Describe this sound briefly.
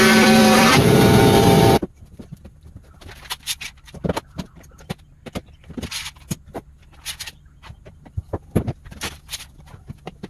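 A router in a router table running at full speed with a steady high whine as a board is fed past the bit.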